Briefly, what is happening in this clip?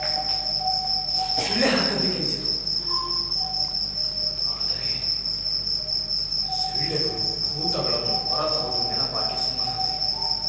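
Steady, high-pitched cricket chirring that runs without a break, with several short, louder passages of some other sound scattered through it and faint held tones lower down.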